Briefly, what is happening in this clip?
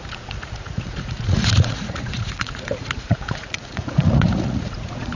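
Muffled underwater sound from a camera held below the surface.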